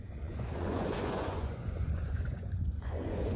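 Small waves washing up on a sandy shore, twice swelling in, over a steady low rumble of wind on the microphone.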